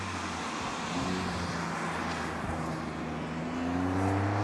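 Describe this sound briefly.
Porsche 911 Carrera GTS's twin-turbo flat-six engine accelerating hard.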